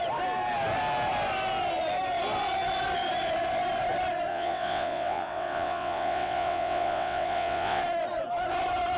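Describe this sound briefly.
A team of soccer players yelling and cheering together in a long, sustained group shout of victory celebration.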